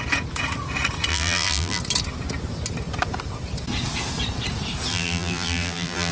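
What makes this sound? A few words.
pouring water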